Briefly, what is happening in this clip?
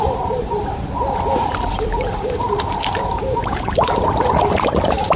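Husky lapping and slurping pool water.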